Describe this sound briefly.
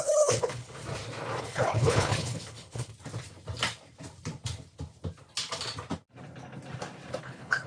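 A small dog whining.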